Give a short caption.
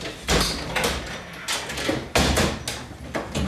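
Wooden cupboard doors and drawers being pulled open and banged shut in quick, irregular succession, with knocks and clatter of a room being rummaged through.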